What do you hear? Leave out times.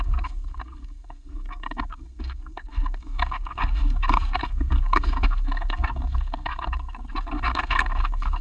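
Footsteps crunching and scraping over debris-strewn floors, with irregular clicks and rustling of gear close to a head-mounted camera, over a constant low rumble of handling noise.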